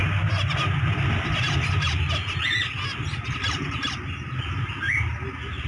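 A flock of zebra finches calling: constant chattering with three louder short rising calls, about two and a half seconds apart.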